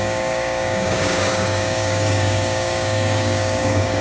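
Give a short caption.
Electric 2000 PSI pressure washer running with a steady motor hum, its spray hissing against the wooden fence.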